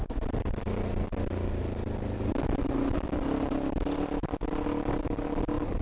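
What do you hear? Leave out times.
Dirt bike engine running under load on a rough dirt track.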